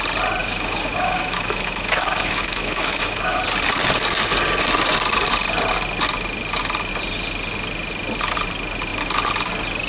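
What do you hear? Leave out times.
Leather being hand-stitched: scattered small clicks and taps of the needles and the rub of thread drawn through the stitch holes.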